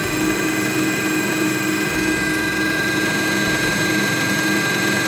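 Kenwood stand mixer running steadily with a motor whine, its paddle beating butter and vegetable shortening in the steel bowl.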